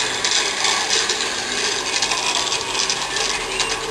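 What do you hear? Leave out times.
Gas-fired live-steam garden-railway locomotive, a modified Mamod 0-4-2 tender engine, running around an oval of track: a steady, rapid mechanical clicking and rattling from its exhaust beats and its wheels on the rails.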